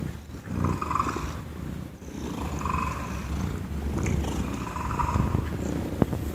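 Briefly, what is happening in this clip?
Domestic cat purring close to the microphone, a faint low steady rumble.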